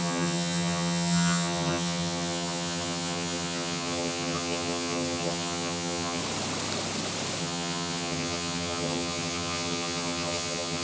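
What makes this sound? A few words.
rain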